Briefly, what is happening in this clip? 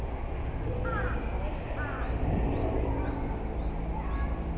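Birds calling.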